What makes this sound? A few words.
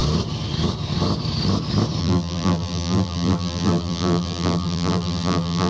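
truck engine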